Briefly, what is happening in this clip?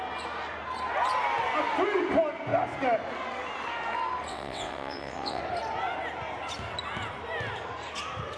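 Basketball game sound in a gymnasium: a basketball dribbling on the hardwood court over a crowd's steady chatter and shouts, with many short sharp ticks, all echoing in the large hall.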